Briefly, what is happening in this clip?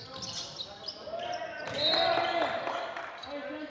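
Basketball game sounds in a gym.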